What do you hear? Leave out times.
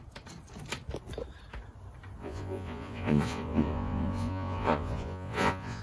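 Scattered clicks and knocks from hands handling power cords and plugs behind a reptile enclosure.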